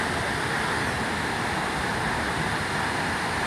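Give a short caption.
Athirappilly Falls, a large waterfall, giving a steady, even rush of falling water.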